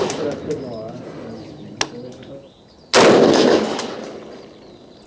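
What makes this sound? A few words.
rifle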